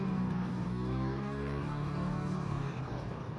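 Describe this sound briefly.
Ski-Doo snowmobile engine running under way, its pitch rising and falling several times as the throttle is opened and eased off.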